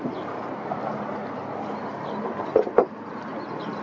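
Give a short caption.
Small wooden-oared rowing boat being rowed close by.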